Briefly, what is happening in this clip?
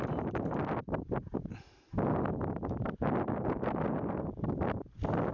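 Wind buffeting the camera microphone in loud, rough gusts.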